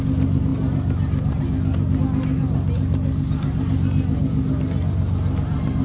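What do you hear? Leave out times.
Steady low drone of a running engine, even and unchanging in pitch.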